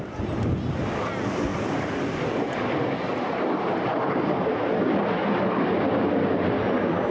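BAE Hawk T1 jet trainer flying past with its gear down, its Adour turbofan making a steady, rushing jet noise that grows slightly louder.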